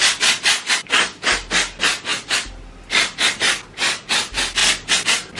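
Aerosol can of black colour hairspray spraying onto hair in quick short bursts, about five a second, with a short pause about two and a half seconds in.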